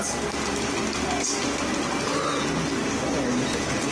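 Indistinct background chatter in a room, with a few light clicks from playing cards being handled, the sharpest about one and a half seconds in.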